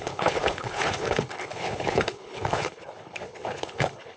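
Irregular sharp clicks and knocks with light rustling, thinning out after about three seconds.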